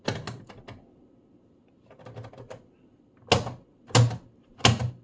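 Mechanical clicks of the piano-key pushbutton switches on a Radiometer BKF6 distortion meter being pressed and latching. A quick cluster of clicks comes near the start and a softer bunch around the middle, then louder single clicks about two-thirds of a second apart.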